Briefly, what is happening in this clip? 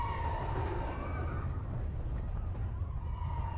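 Big Thunder Mountain Railroad mine-train roller coaster running along its track: a heavy rumble and wind rush on the onboard camera.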